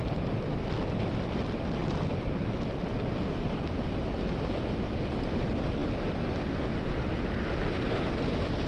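Wind rushing over the microphone of a camera on a moving bicycle: a steady, loud low rumble of buffeting air.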